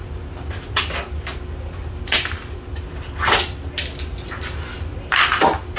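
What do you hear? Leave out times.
Irregular knocks, taps and scrapes from black plastic edging strip and hand tools being handled on a cardboard-covered floor.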